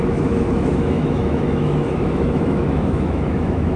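Car ferry's engine machinery running: a steady, loud low drone with a constant hum.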